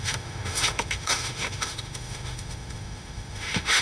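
Black cardstock being handled and folded on a cutting mat: soft scattered paper rustles and ticks, with one sharp click a little over a second in and a longer rustle near the end.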